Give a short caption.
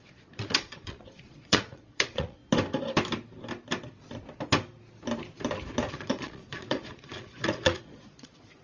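Phillips screwdriver backing out motherboard screws from a steel computer chassis.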